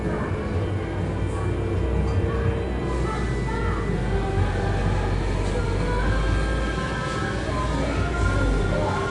There is a home-karaoke party in the neighbourhood. People pass by by walking, in tricycles and in cars by the balcony from where I captured these sounds on a sunday evening. WLD 2016
Laguna, Philippines